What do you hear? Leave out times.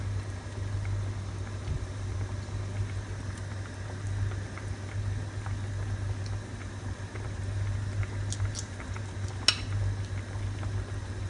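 Fish pieces in coconut-milk gravy bubbling at a simmer in a pan on a gas burner, a steady low rumble under the bubbling, with a few faint light clicks.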